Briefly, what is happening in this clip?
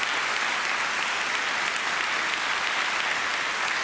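Large audience applauding, a steady sustained clapping that does not let up.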